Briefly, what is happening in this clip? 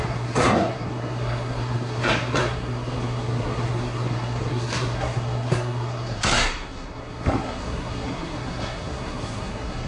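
Restaurant kitchen clatter: a series of sharp knocks and bangs, like doors and containers being opened, shut and set down.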